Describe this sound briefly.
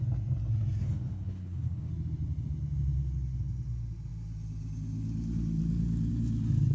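Straight-piped Volkswagen Jetta GLI exhaust.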